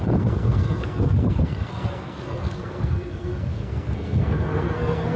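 Wind buffeting the microphone of a rider moving on an e-bike, with two louder gusts in the first two seconds. A faint steady whine, rising slightly in pitch, comes in during the second half.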